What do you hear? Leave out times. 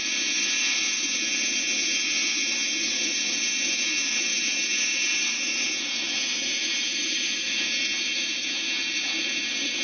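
AC TIG welding arc on aluminum.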